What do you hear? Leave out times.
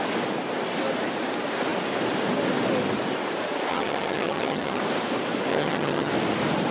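Steady rush of wind and water aboard a moving passenger boat: wind on the microphone over the hiss of the boat's wake.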